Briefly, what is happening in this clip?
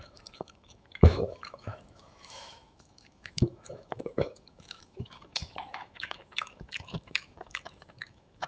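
Close-miked chewing and biting as a man eats fried rice and fried quail by hand: irregular wet smacks, clicks and light crunches.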